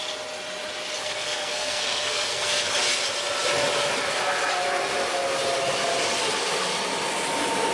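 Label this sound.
electric train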